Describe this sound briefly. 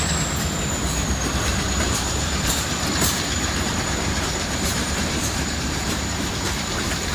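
Multi-chime air horn of an SD40-2 diesel locomotive sounding close by: a long blast, a short one.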